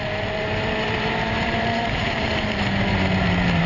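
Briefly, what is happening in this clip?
Nissan DeltaWing racing car's turbocharged four-cylinder engine running at speed, heard from the cockpit over wind and road noise. The note fades in.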